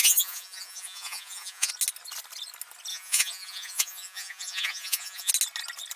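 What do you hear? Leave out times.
Light, sharp clinks and clicks of hard objects knocking together, in about six irregular clusters.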